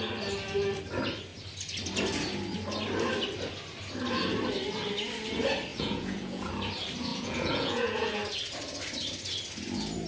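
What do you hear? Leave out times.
Several sows grunting and calling, short pitched calls following one another with barely a pause.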